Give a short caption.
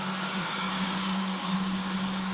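Desktop CNC router running: its spindle motor gives a steady hum with a hiss above it as the head is moved along the axes.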